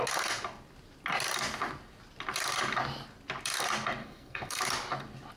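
Hand ratchet wrench from a budget socket set clicking through its back strokes as it turns a hex-head screw in wood. About five short bursts of rapid pawl clicks, roughly one a second, with quiet drive strokes between.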